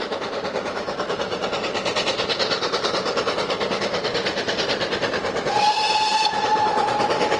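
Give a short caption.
GWR Manor class steam locomotive approaching with a train, its exhaust and wheel noise steadily growing louder, sounding two whistle blasts.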